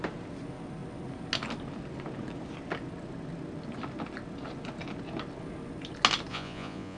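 A macaque picking nuts out of a metal can and eating them: scattered sharp clicks and rattles of nuts against the can, the loudest about five and a half seconds in, with quieter crunching of nuts between.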